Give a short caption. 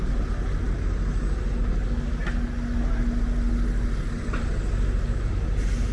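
Busy city street: a steady low rumble of road traffic, with passers-by talking.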